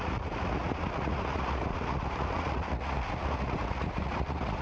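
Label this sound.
motorcycle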